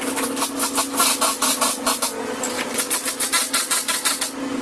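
Impact wrench hammering in a fast rattling run, loosening a wheel's lug nuts for a tire rotation; it stops about four and a half seconds in.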